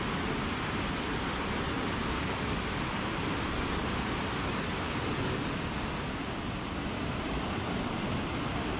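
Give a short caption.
Steady rushing of falling water from the Konaka waterfalls, a tall, narrow mountain waterfall, heard as an even, unbroken hiss across the gorge.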